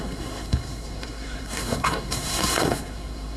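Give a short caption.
Workbench handling noises as a chainsaw engine crankcase with its cylinder is turned over and moved on a rubber mat: scattered light knocks, rubs and small metal clicks from parts and a hand tool.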